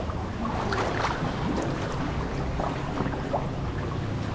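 Swimmers splashing and stroking through water, with irregular splashes over a steady low rushing noise.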